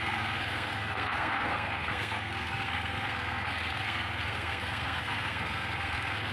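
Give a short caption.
Engine of a portable drum concrete mixer running steadily.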